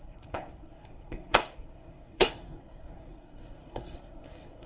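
Sharp clicks and taps of an emptied plastic oil bottle being handled after the oil has been poured into a stainless steel pot. The three loudest come about a second apart, with a couple of fainter ones later.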